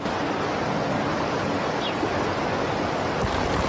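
Steady rushing of a rocky stream, an even wash of water noise that gets louder about three and a half seconds in.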